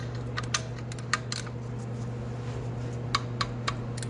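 Ratcheting wrench clicking in short, uneven runs as the oil pan drain plug is tightened, with three clicks in a row near the end, over a steady low hum.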